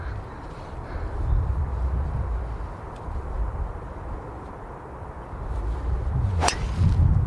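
A golf driver striking a ball off the tee: one sharp crack about six and a half seconds in, struck cleanly. Before it, a low rumble of wind on the microphone.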